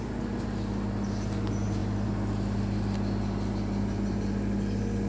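Komatsu PC130 hydraulic excavator's diesel engine running steadily with a constant low hum.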